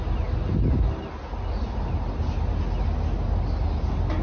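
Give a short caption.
Outdoor ambience.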